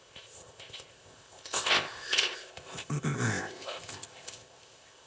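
Hands fitting a tablet's circuit board into its plastic housing: a click, then a cluster of sharp clicks and scraping rustles as the parts are handled and pressed into place. About three seconds in there is a brief hum that falls in pitch.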